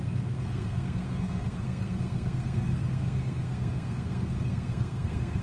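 Diesel locomotive of an approaching CP grain train, led by an ES44AC, heard as a steady low engine rumble while the train is still out of sight.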